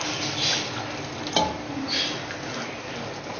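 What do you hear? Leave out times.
Gol gappa puris deep-frying in hot oil in an aluminium pot, sizzling steadily.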